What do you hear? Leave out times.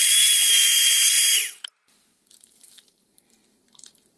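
Electric mixer beating butter and sugar as small portions of green spinach purée are worked in, running with a steady high whine in two spells.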